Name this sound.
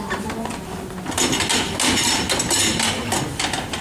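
barbell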